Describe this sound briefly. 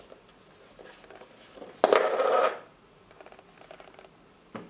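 A coin rolling and sliding along the spiral track of a cardboard coin-bank maze box as it is tilted by hand, with cardboard rubbing and small clicks.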